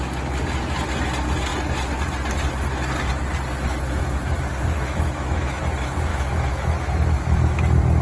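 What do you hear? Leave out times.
Kubota M6040 tractor's four-cylinder diesel engine running steadily while driving a PTO-powered Bush Hog snowblower that is throwing snow.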